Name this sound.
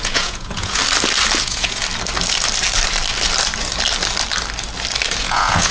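foil wrapper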